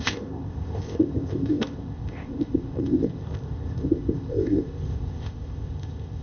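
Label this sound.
pigeon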